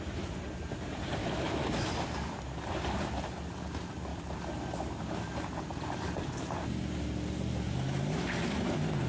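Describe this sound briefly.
An off-road vehicle's engine running, its revs rising and falling.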